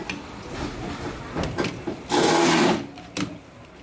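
Socket ratchet on a long extension clicking in short runs as an engine-mount bolt is turned, with a louder half-second burst about two and a half seconds in.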